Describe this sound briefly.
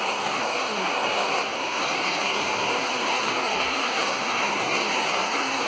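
Shallow creek running over rocks: a steady, even hiss of flowing water.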